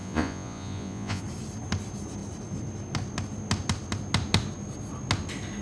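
Chalk writing on a chalkboard: a faint run of short taps and scratches as a word is written, starting about a second in.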